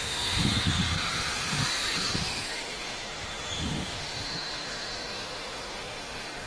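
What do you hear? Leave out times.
Small electric motor and propeller of a HobbyZone Champ RC plane whining faintly overhead, its pitch drifting up and down.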